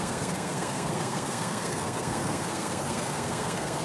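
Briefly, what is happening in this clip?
Steady, unbroken noise of a Super Puma helicopter's turbines and rotor in a hover, heard from inside the cabin at the open hoist door.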